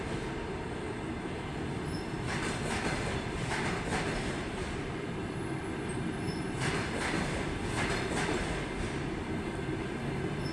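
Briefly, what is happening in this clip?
Double-deck and single-level passenger coaches of a departing train roll past at low speed.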